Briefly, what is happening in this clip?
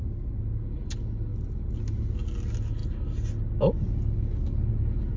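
Steady low hum of a car engine running while parked, with faint crackling of a flaky fried pie crust being bitten and chewed.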